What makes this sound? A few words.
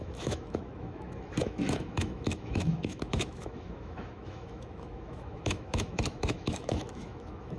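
slime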